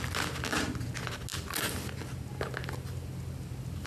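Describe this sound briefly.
Slime and small plastic toys being handled by hand: scattered short sticky crackles and clicks.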